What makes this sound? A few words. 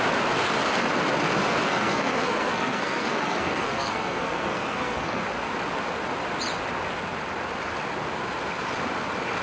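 waves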